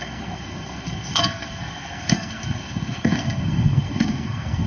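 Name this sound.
metal bowl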